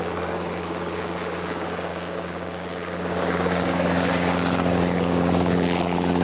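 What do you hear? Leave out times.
Sarang display team's HAL Dhruv helicopters flying overhead.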